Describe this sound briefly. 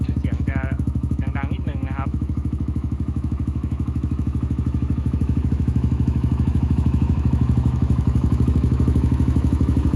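Kawasaki KLX140RF's single-cylinder four-stroke dirt-bike engine through a titanium exhaust.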